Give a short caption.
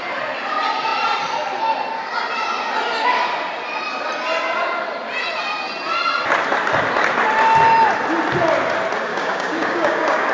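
Live courtside sound of an indoor basketball game: many voices from the crowd and players shouting and cheering over one another, with a basketball bouncing on the hardwood.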